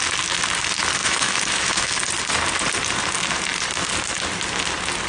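Paruppu poli, a sweet chana-dal-stuffed flatbread, sizzling in ghee on a hot dosa griddle: a soft, steady hiss with many small crackles, easing slightly toward the end.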